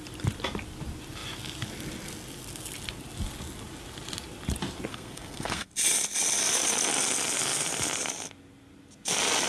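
Soft, sticky mouth sounds and small clicks of chocolate cake being eaten from a fork. Then an aerosol whipped-cream can hisses as cream is sprayed onto a forkful of cake, in one long burst of about two seconds and a shorter one near the end.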